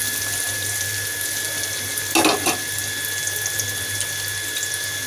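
Chopped onions and green chillies sizzling in hot oil in a metal kadai: a steady hiss with scattered crackles. A brief louder sound comes about two seconds in.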